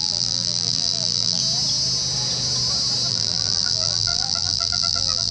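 Steady high-pitched buzzing of insects, with chickens clucking intermittently in the background.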